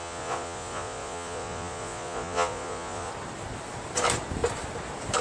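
A handful of sharp metal knocks and clunks, scattered over several seconds and some with a short ring, as a Predator 212cc engine is shifted by hand on a plate compactor's steel mounting plate.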